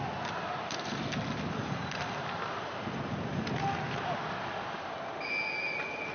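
Live ice hockey game sound: sharp clicks of sticks and puck on the ice over a steady arena crowd murmur. Near the end a referee's whistle blows to stop play.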